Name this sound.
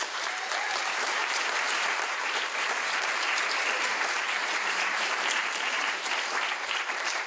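audience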